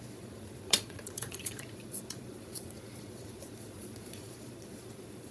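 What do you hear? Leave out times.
Small plastic paint containers and art tools being handled on a table.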